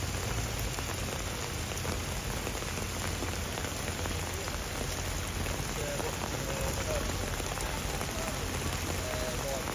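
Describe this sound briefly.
Heavy rain falling steadily, an even downpour with no let-up.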